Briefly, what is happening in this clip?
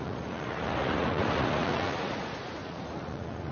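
Sea waves breaking against a seawall and washing over the promenade.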